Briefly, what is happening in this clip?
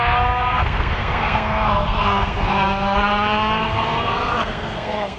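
Rally car engine accelerating hard through the gears.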